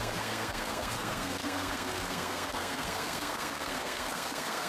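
Small rocky forest stream rushing and splashing steadily over a little cascade of stones.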